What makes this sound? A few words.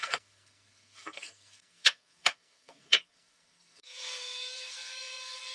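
router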